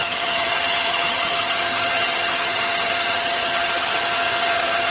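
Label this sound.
cooling fan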